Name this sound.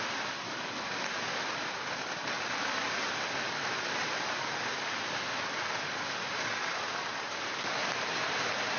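firecrackers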